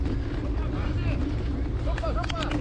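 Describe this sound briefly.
Wind buffeting an action camera's microphone and a steady rumble from a cyclocross bike's knobby tyres running over rough grass and dirt, with scattered sharp rattling clicks from the bike.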